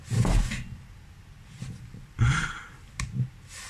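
A person's short breaths or sighs, about four of them with the first the loudest, and a single sharp click a little after three seconds.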